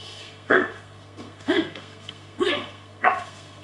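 A man barking like a dog: five short barks, roughly one a second, each dropping in pitch.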